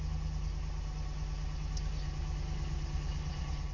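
Ram pickup's Gen3 HEMI V8 idling steadily just after start-up, heard from inside the cab. The engine is running a freshly flashed stock calibration with MDS cylinder deactivation disabled.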